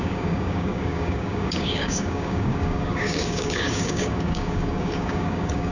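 Close-miked chewing of fried fish, with scattered crisp crunches and wet mouth clicks, busiest in the middle.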